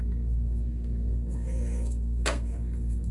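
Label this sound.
sewing machine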